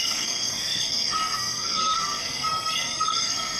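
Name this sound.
insects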